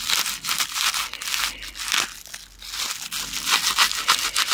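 Crinkly plastic wrapping rustling and tearing as a small knife is worked through the tape around a package, with sharper crackles about two seconds in and near the end.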